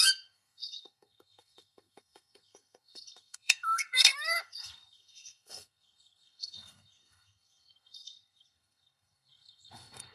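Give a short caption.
Indian ringneck parrot giving loud, high-pitched calls that bend up and down in pitch. They come in bursts.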